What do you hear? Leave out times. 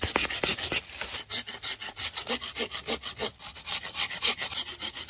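Hand pruning saw drawn back and forth through a fruit-tree branch, a fast run of rasping strokes on wood. It saws in three spells.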